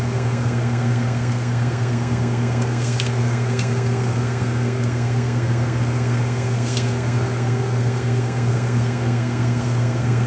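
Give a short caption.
Steady low electrical hum from a Jovy RE-7500 infrared rework station as it heats a PS3 GPU toward solder reflow, with a few faint ticks scattered through it.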